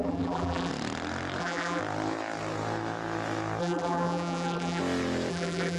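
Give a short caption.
Single-cylinder speedway motorcycle engines running as the bikes lap the dirt track. The pitch rises and falls with the throttle and as each bike passes, swelling loudest several times.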